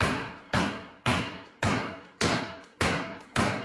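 Repeated hammer blows at a steady pace of about two a second, each ringing out briefly, struck on a homemade plywood outboard stand with steel pipe posts.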